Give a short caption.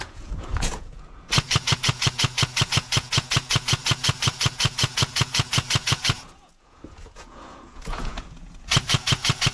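Airsoft rifle firing on full auto in two long bursts, a fast even rattle of shots.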